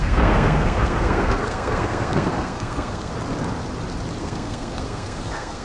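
Thunder rumbling and fading away into steady rain.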